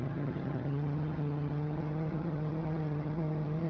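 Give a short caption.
ArduCopter quadcopter's electric motors and propellers whirring, heard from the onboard camera.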